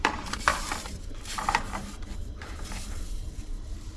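Metal clinks and knocks from a small built-in gas oven and grill as its door is handled and closed, with a few sharp ones in the first two seconds, over a low steady rumble.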